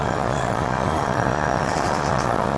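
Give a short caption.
Steady rushing outdoor noise, with three brief high, rapidly rattling chirps.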